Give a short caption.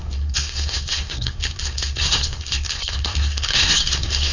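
Foil trading-card pack wrappers crinkling and tearing as packs are opened by hand, in irregular crackly bursts, with the cards handled in between.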